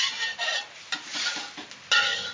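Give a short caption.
Spatula stirring and scraping in a pan of food sizzling in hot oil, in quick repeated strokes with a faint metallic ring.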